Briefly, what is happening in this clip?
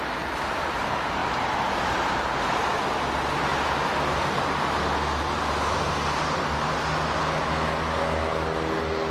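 City road traffic: vehicles running along the street in a continuous wash of noise.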